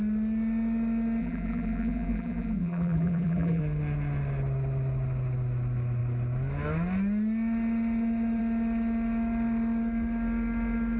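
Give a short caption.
Engine of a 50cc two-stroke racing scooter, heard onboard at full throttle.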